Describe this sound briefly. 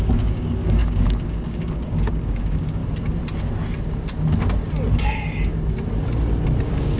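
Car driving on a wet road, heard from inside the cabin: a steady low rumble of engine and tyre noise, with scattered faint clicks.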